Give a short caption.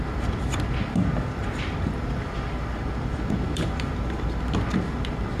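Scattered sharp clicks and snaps of the plastic cap of an HP 91 ink cartridge being cut with a hand cutting tool.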